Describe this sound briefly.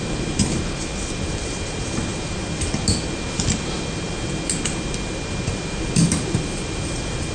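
Scattered light clicks and taps of carbon-fibre drone frame parts and small screws being handled and set down on a work mat.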